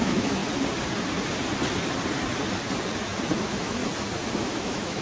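Mountain waterfall cascading down over rocks: a steady rush of falling water.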